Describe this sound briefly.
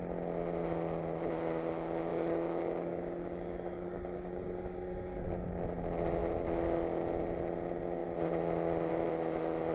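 1991 Yamaha FZR1000's inline-four engine running at a steady cruise on the road, its note shifting in pitch a few times as the throttle and gears change.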